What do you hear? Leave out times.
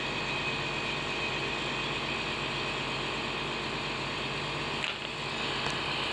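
Motor home engine idling steadily.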